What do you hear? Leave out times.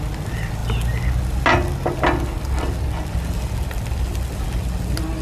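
Bacon and meatloaf slices sizzling on a Blackstone flat-top griddle.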